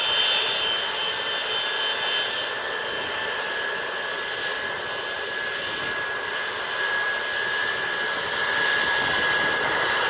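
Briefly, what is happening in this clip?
Jet engines of a Boeing 747-400 running at taxi power as the airliner rolls past: a steady jet roar with high-pitched whines over it.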